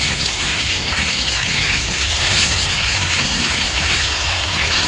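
Pork belly slices sizzling in a grill pan over a portable gas stove, a steady crackling hiss.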